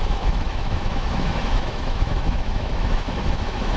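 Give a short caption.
Passenger express train in motion heard from on board: loud, steady rumble and rattle of the wheels running on the track.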